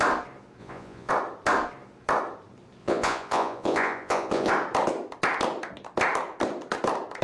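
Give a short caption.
A slow clap by a small group of men.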